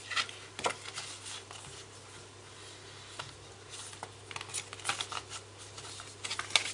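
Paper banknotes being handled, with faint, scattered clicks and rustles that grow busier near the end, over a low steady hum.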